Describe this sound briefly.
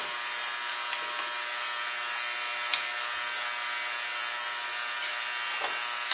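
A steady electrical hum and buzz, with scattered light metallic clicks and clinks as a screwdriver and carburetor parts are handled on a workbench.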